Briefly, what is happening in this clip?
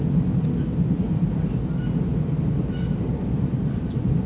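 Taiwan Railways passenger train running along the line, heard from inside the carriage: a steady low rumble of wheels on track, with faint short high chirps now and then.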